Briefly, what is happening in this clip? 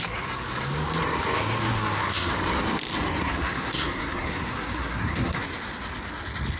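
Electric motor of a WLtoys A959-B RC car whining up and down in pitch as it speeds up and slows during a test run, over steady tyre noise on a rough, uneven surface.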